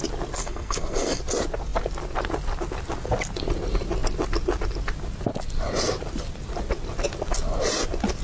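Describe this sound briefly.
Close-miked chewing of soft rice and scrambled egg, with many irregular wet mouth clicks and smacks, and wooden chopsticks scraping and tapping in the bowl as the next mouthful is gathered.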